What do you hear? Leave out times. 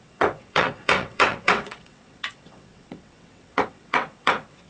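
Sharp knocks of blows driving a wood-carving U-gouge into a hardwood panel.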